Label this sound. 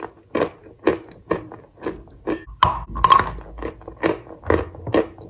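chewing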